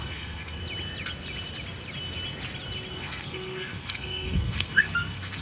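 Outdoor background of birds chirping in quick, repeated short notes over a steady high-pitched tone, with a few sharp clicks.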